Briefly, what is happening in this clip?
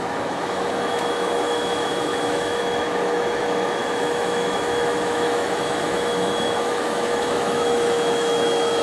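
Upright bagless vacuum cleaner running continuously as it cleans carpet, a loud steady rush of air with a constant high whine from its motor.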